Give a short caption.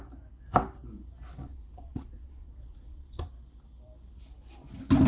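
A large kitchen knife chopping watermelon rind on a plastic cutting board.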